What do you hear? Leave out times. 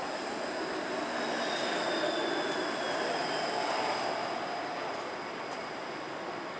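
TTC Flexity Outlook low-floor streetcar passing close by on its rails, a steady rolling rumble that swells as it goes by. A thin high whine falls in pitch during the pass.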